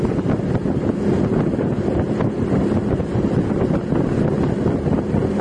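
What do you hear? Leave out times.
Motorboat engine running under way on the water, with wind buffeting the microphone.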